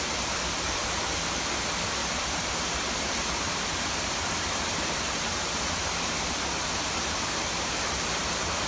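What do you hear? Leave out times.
Steady, unchanging rush of falling water: rain coming down on a garden together with a small cascading garden waterfall.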